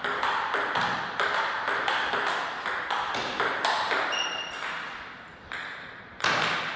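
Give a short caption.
Table tennis ball struck back and forth by rubber-faced paddles and bouncing on the table in fast rallies.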